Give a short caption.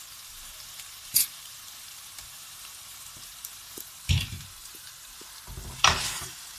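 Masala and pasta sizzling faintly in a frying pan, with a few sharp clicks of the metal strainer and wooden spoon against the pan.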